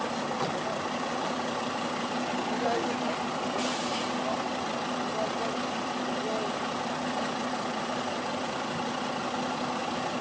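Mercedes-Benz city bus's diesel engine idling steadily, with a short hiss of released air about three and a half seconds in.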